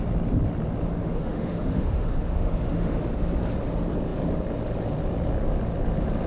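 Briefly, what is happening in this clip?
Engines of a San Lorenzo motor yacht running with a low, steady hum as it crosses rough inlet waves, mixed with the wash of surf and wind buffeting the microphone.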